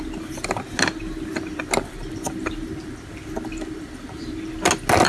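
Metal mechanical pencil being handled, its parts clicking and tapping: a few light clicks, then a quick run of three or four louder clicks near the end.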